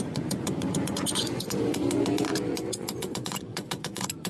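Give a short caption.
Small hammer striking a thin steel sheet held on a steel anvil block.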